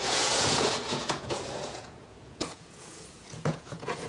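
Packing being handled inside an opened cardboard box: a burst of rustling in the first second, then a few light knocks and clicks as foam inserts and plastic-bagged accessories are touched.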